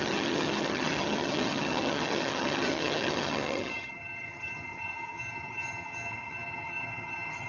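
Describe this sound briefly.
Freight cars rolling past close by.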